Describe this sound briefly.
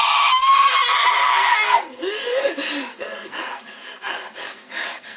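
A boy's tantrum.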